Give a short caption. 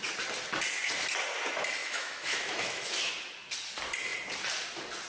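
Foil blades clashing with short metallic pings, mixed with the taps and shuffles of fencers' footwork on a metal piste: many quick sharp clicks.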